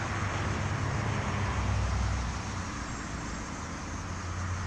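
Steady low rumble under an even hiss, with no tune or voice. The rumble eases a little about halfway through.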